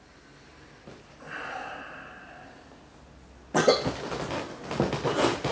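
A man coughing and breathing hard into his hands, a rough run of coughs that starts suddenly about four seconds in after a few quiet seconds.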